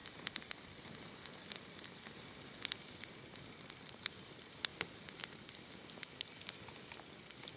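Campfire of wet dead branches crackling, with irregular sharp pops over a steady sizzling hiss: damp wood that is burning poorly.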